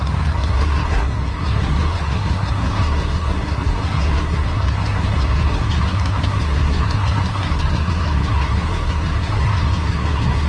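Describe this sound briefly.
Holden VL Turbo Commodore's turbocharged RB30 straight-six idling steadily on cold oil, just after being started.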